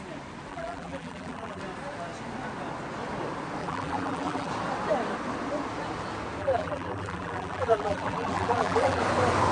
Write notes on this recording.
Fullmoon on Istanbul, continuing uphill 19 Mayıs Caddesi